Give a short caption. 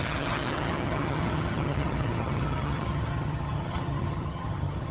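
Road traffic running steadily.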